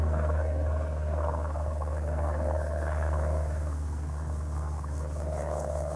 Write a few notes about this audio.
a small plane flying over the meadow. cricket chirping everywhere. some sounds of the city reach this place, inevitable traffic noise from a nearby street. dogs baying.